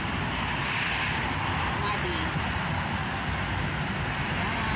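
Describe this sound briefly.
Steady road traffic from cars passing on a busy multi-lane city street.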